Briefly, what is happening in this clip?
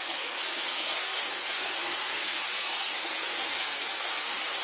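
Water flowing over rainforest creek cascades in a steady rush.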